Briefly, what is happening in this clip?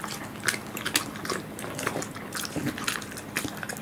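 Welsh corgis chewing treats, a dense irregular run of sharp clicks from their mouths, over a faint steady hum.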